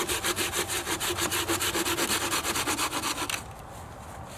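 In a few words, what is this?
hand saw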